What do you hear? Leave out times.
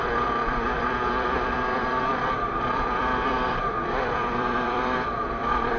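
Kawasaki KX65 motocross bike's small two-stroke single-cylinder engine riding under way.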